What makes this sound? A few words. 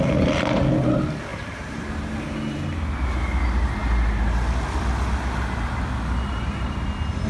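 car exhaust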